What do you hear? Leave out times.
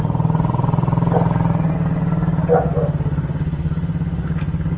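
Small 125 cc four-stroke ATV engine running at a steady, even speed with no revving, fairly faint, with a few short faint chirps over it.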